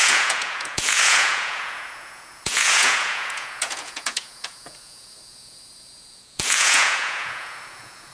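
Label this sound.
rifle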